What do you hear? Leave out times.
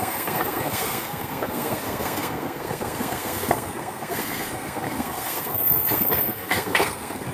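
Passenger train running on curving track, heard from an open coach window: a steady rumble of wheels on rail with a few sharp knocks.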